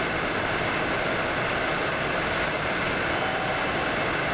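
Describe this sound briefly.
Steady hum and hiss of a Hanshin 5500 series electric train heard from the cab, holding even throughout with no rising or falling whine.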